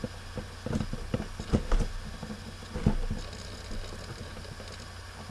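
Scissors and hands working at a taped cardboard shipping box: irregular clicks, scrapes and rustles, with a steady low hum underneath.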